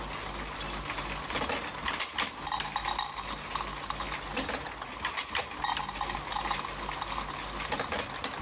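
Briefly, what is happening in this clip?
Empty metal tins clinking and knocking against each other and the guides as a packaging line's rotating unscrambling turntable and conveyor carry them along, with many quick irregular clicks over a steady low motor hum.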